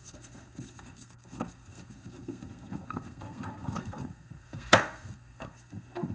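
Hand screwdriver backing old wood screws out of worn wooden table slides: scattered small clicks, creaks and rubs of the turning screws, with one sharp click about five seconds in.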